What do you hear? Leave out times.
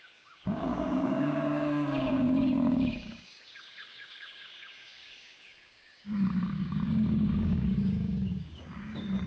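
American bison vocalizing.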